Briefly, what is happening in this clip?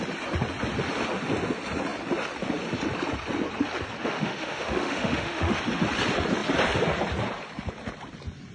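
A baby elephant running through shallow water, its legs churning up repeated uneven splashes, with wind buffeting the microphone.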